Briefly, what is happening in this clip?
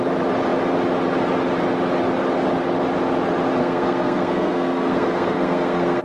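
Steady drone of a light aircraft's piston engine and propeller, heard from inside the cabin, with a strong even hum of several fixed pitches.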